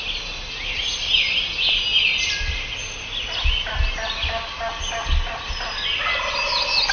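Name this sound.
wild turkey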